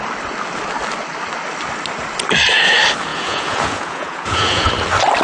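Water splashing in shallow river water as a large lake sturgeon thrashes at the bank, with one louder splash about halfway through and more splashing near the end.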